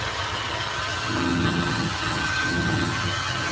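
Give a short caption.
Handheld hair dryer running steadily, a constant rushing blow with a thin high whine.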